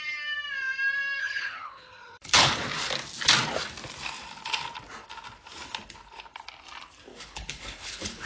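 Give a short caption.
A cat yowling.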